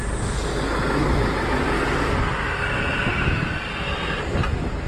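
Steady rumble of vehicle noise, with a faint high whine in the middle.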